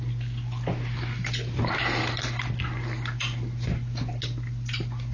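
A person chewing a soft, chewy sour gummy candy, with faint scattered wet mouth clicks over a steady low hum.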